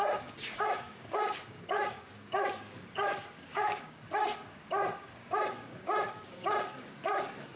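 German Shepherd barking steadily and rhythmically at a helper in a blind, just under two barks a second: the IGP hold-and-bark exercise, in which the dog holds the helper in place by barking without biting.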